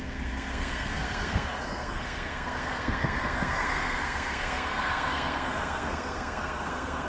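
Engine and road noise heard from inside a moving car: a steady low rumble with tyre and wind hiss, and a couple of light knocks.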